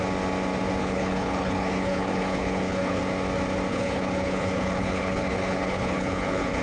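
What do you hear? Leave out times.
Alfa Romeo 33 SC 12's 3.0-litre flat-12 racing engine heard from the cockpit.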